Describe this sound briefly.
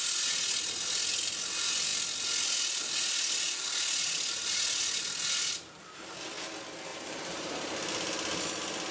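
Pedestal grinding wheel grinding the ends of a bundle of steel wire rods, a loud steady grinding that eases off briefly a few times as the bundle is shifted on the wheel.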